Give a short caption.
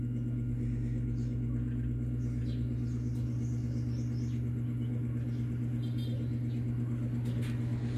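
A steady low machine hum that holds the same pitch throughout.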